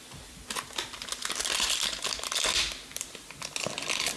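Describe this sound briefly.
Foil wrapper of a trading-card pack being torn open and peeled off the cards, crinkling in irregular bursts.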